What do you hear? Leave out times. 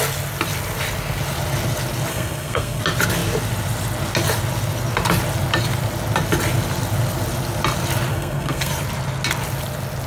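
Bok choy and mushrooms cooking in oyster-sauce gravy in a metal pot, with a wooden spatula stirring and knocking against the pot. Scattered clicks and knocks are heard.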